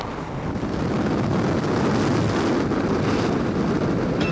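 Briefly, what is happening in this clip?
Freefall wind rushing over the camera's microphone on a tandem skydive: a dense, steady noise.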